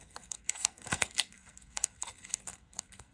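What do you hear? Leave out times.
Small paper game cards being mixed up by hand on a tabletop: faint, scattered rustling and light tapping.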